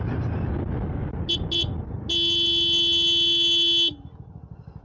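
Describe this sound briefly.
A road vehicle on the move, with a loud, dense rumble of engine, road and wind.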